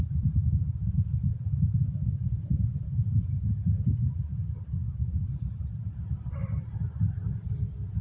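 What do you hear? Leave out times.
Crickets chirping in a steady high trill over a continuous low, crackling rumble.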